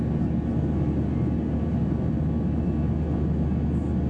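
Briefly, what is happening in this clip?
Steady cabin noise inside a Boeing 737-800 climbing out after takeoff: its CFM56-7B turbofan engines at climb power, a loud even low rumble with faint steady tones above it.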